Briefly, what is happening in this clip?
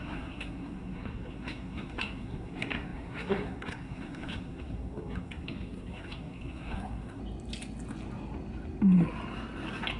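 Close-miked wet chewing of soft seafood, with many small mouth clicks.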